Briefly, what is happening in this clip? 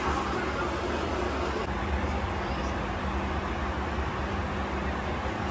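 Steady cabin noise of a Boeing 757 in flight: an even rush of airflow and engine drone with a low hum.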